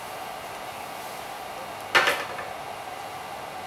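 A single sharp knock about two seconds in as a wooden dowel is handled and knocks against something, ringing briefly, over a steady faint room hiss.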